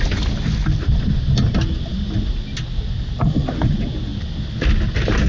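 Water and wind rumbling around a small fishing boat's hull, with a few short knocks and clicks scattered through.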